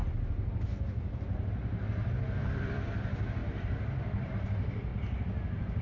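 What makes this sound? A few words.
vehicle engine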